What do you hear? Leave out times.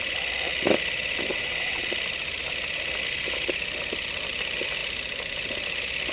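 Old film-soundtrack noise over a countdown leader: a steady high hiss with scattered crackles and pops.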